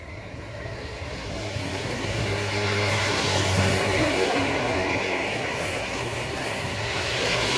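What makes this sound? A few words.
freight train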